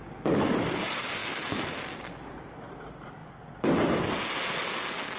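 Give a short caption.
A Topgun Night Howler 16-shot 500-gram fireworks cake firing shot after shot.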